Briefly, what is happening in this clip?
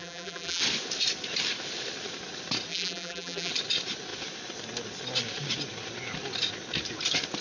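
Steady hiss of a gas burner heating an ice-fishing tent.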